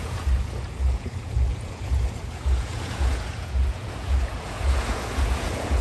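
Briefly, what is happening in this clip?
Small waves of a bay washing.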